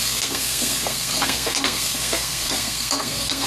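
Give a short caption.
Tomatoes and onions sizzling in a hot steel wok, with scattered clicks and scrapes of a metal ladle against the pan as they are stirred.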